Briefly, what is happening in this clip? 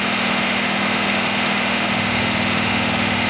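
A steady motor drone runs throughout.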